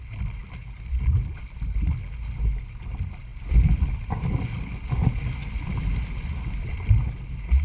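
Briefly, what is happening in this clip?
Racing canoe under way, heard from a camera mounted on the boat: paddles working the water and water rushing along the hull.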